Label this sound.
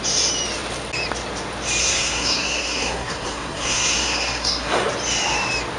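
scrub-jay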